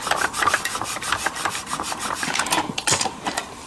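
A stamp block being pressed and worked down onto clear stamps on an acrylic stamping platform: a rapid run of small ticks and scrapes of plastic on plastic, with a sharper click about three seconds in.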